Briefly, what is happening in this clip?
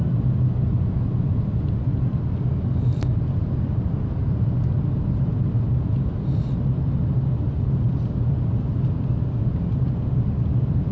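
Steady low rumble of engine and airflow noise inside the cabin of an Airbus A330-300 descending on approach, its Rolls-Royce Trent 700 engines running at a constant setting.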